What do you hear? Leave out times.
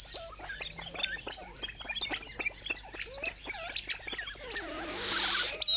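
Golden pheasants giving many short, high-pitched chirps and squeaks.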